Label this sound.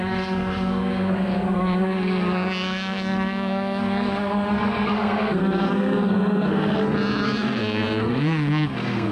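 race car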